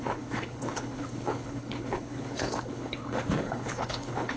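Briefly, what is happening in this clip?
Wet chewing and mouth smacks of a person eating live octopus (sannakji).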